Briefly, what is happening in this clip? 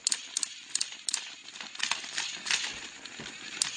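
Motorized toy trains clicking and rattling along their track in a fast, irregular clatter.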